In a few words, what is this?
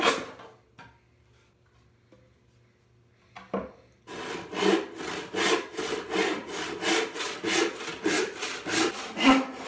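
hand saw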